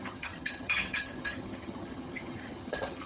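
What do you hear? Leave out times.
Eating utensils clinking against a dish of kimchi stew.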